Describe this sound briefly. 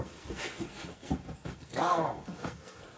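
Mostly speech.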